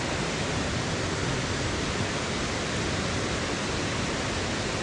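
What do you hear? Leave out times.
Steady rushing noise of flowing water, without change.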